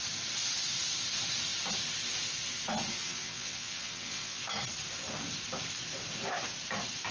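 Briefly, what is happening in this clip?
Sliced sausages, onions and bell peppers sizzling steadily in oil in a non-stick frying pan on low heat while being stirred with a plastic spatula.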